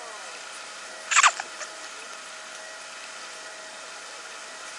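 O-rings being stretched by hand over the steel swivel-joint manifold into their grooves, with one short, sharp sound falling in pitch about one and a half seconds in and a couple of faint ticks after it.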